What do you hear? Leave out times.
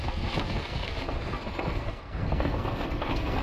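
Mountain bike descending a dirt forest trail at speed: wind buffeting the microphone over the rolling noise of the tyres, with many small clattering knocks from the bike over bumps.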